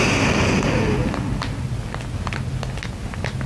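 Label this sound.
breathing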